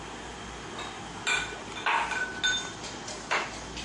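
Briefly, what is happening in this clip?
A woman crying without words.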